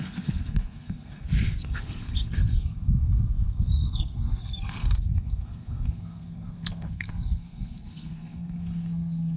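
Wild marsh birds giving a few short, descending chirps over a low rumble, with one sharp click about half a second in. A low steady hum comes in near the end.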